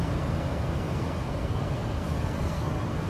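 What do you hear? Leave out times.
Steady low road and engine rumble inside a moving van's cabin at highway speed.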